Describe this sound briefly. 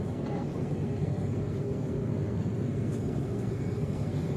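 Steady cabin noise of an Airbus A330 taxiing, its engines at idle: an even low rumble with a held hum above it.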